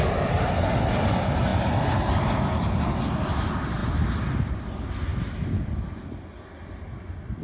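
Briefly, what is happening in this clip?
Turbofan engines of an Embraer E-Jet airliner on final approach with its landing gear down.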